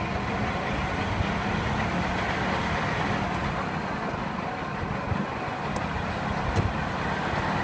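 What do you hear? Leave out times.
A JR Hokkaido KiHa 40 diesel railcar running, heard from inside the car: a steady rumble of engine and wheels on rail, with scattered clicks from the track joints.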